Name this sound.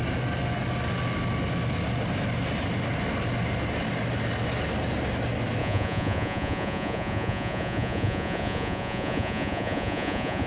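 freight train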